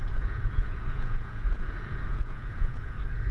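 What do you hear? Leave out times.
Wind buffeting a moving camera's microphone as an uneven low rumble, over a steady hiss of inline-skate wheels rolling on asphalt.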